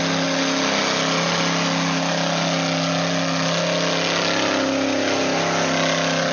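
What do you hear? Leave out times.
Engines of lifted mud trucks on tractor tires running hard through a mud pit.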